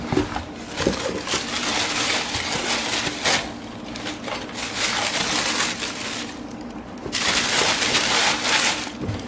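Tissue paper rustling and crinkling in several stretches as it is folded back from around a pair of sneakers in a cardboard shoebox. A single sharp knock comes near the end and is the loudest sound.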